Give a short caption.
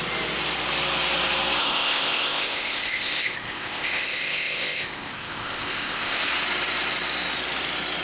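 Angle grinder with a grinding wheel cleaning up the cut ends of metal tubes, taking the burrs off. It is switched on several times: its whine rises as it spins up and falls slowly as the wheel coasts down between passes, with a rough grinding noise as the wheel bites the metal.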